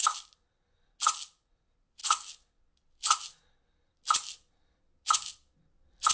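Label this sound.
maraca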